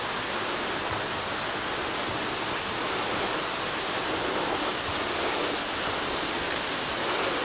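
Footsteps rustling through leaf litter and low plants on a woodland trail, faint over a steady hiss, with a few soft ticks.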